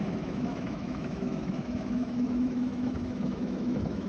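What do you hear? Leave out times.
Miniature ride-on train running along its track: a steady rumble from the locomotive and the wheels.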